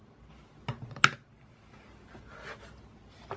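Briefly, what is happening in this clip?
Light clicks and knocks of plastic toy eggs being handled and set down in a plastic toy frying pan.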